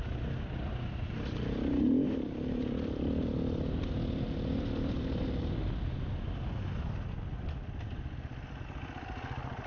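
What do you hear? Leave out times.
Dirt bike engine running under constantly changing throttle, its pitch rising and falling.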